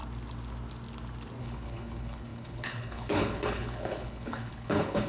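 Tomato-based sauce cooking quietly in a pan over a steady low hum, with a few sharp clinks of a utensil against the pan, the loudest about three seconds in and two more about four and a half seconds in.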